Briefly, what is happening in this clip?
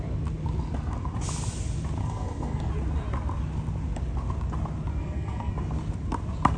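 Open-air ambience of a park court.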